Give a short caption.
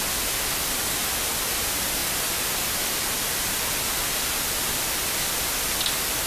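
Steady even hiss of background noise with no speech.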